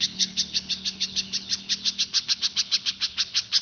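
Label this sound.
spiderhunter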